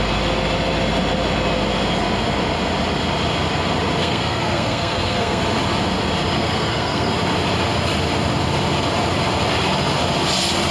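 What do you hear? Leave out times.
Norfolk Southern diesel locomotives and freight cars rolling past close by: a deep engine rumble under steady wheel-on-rail noise, with a wavering high squeal from the wheels.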